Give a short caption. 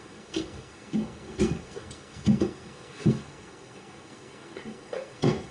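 Irregular knocks and clicks from hands handling a Kossel XL delta 3D printer frame of aluminium extrusions and plastic corner pieces.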